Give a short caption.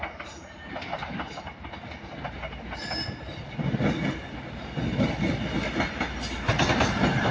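Avanti West Coast electric passenger train passing, its wheels clattering rapidly over rail joints and points.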